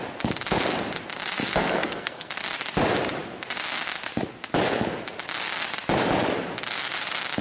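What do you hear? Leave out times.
A 25-shot, 0.75-inch consumer fireworks cake firing.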